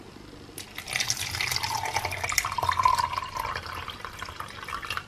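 Tea being poured from a mug into a plastic cup of ice cubes and tapioca pearls. The splashing pour starts about half a second in and lasts about four seconds, then stops.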